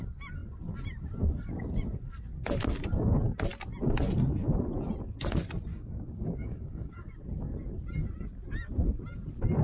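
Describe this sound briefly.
Snow geese calling continuously in a dense chorus of honks.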